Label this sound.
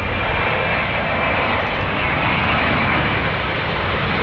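jet engine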